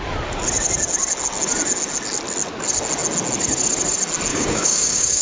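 Spinning reel's drag buzzing in a fast, even stream of ticks as a big mackerel of about 30 kg runs and takes line. The buzz breaks off briefly near the middle and is loudest near the end, over a low wash of water and wind.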